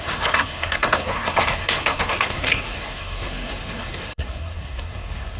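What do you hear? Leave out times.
Irregular clinks and knocks of metal kitchenware, utensils against pots and dishes, over a steady low hum.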